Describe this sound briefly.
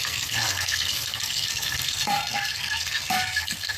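Cooking oil is poured from a plastic bottle into a hot steel wok.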